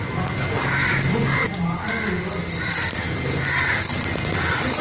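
Knife slicing a piece of fresh ginger held in the hand, with faint short clicks of the blade. A bird caws a few times in the background.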